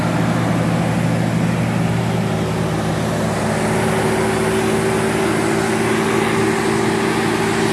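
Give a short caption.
2004 Massey Ferguson 5360 4x4 tractor's diesel engine running steadily at raised revs.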